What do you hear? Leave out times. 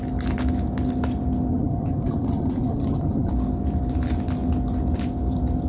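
Plastic snack wrapper crinkling as it is handled and unwrapped, with biting and chewing, over a steady low hum.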